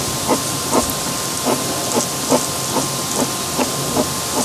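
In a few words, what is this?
pencil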